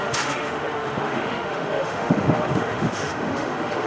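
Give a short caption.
Voices of players and onlookers calling out across a soccer field during play.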